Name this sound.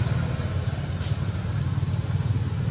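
traffic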